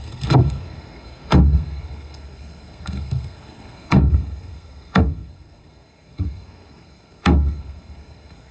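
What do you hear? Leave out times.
Meat cleaver chopping raw game meat on a wooden cutting board resting on a pickup truck's metal tailgate.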